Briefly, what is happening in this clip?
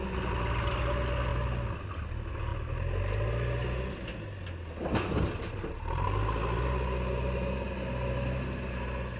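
Diesel engines of a JCB 3DX backhoe loader and a farm tractor running, the engine speed rising and falling several times as the machines work.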